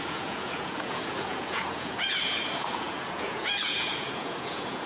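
Two short, high-pitched animal calls about a second and a half apart over a faint, quiet outdoor background.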